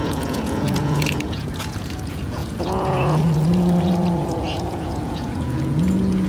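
Cats feeding on raw fish, making low drawn-out growling calls in turn, with one higher, shorter meow-like call about two and a half seconds in. Small clicks of chewing run underneath.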